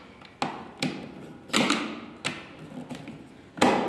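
A handful of irregular hard taps and clacks of a screwdriver and plastic parts as a toy ride-on car's plastic windshield frame is fitted to its hood with a small bolt.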